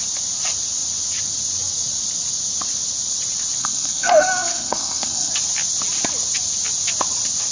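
Steady high-pitched insect chorus, with tennis balls being struck and bouncing on a hard court as scattered sharp knocks. The loudest knock comes about four and a half seconds in, with a brief squeak.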